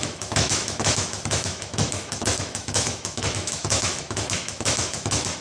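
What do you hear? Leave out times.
Speed bag being punched in a fast, continuous rhythm, rattling against its rebound platform.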